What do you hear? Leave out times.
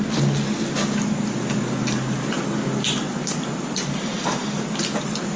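Eating sounds: scattered soft clicks and wet smacks of mouths chewing pizza, over a faint steady low hum.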